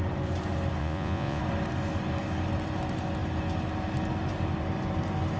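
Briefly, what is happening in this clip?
Cabin noise of a Scania Citywide LE 12M city bus driving at steady speed: an even engine and drivetrain hum with a few steady tones, over road and tyre noise, heard from inside the passenger compartment.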